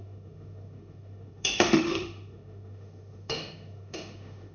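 Kitchenware clattering and knocking while flour is added to a mixing bowl of dough: one louder clatter about two seconds in, then two short knocks about half a second apart near the end.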